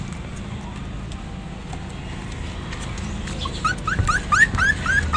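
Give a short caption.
Puppy whimpering.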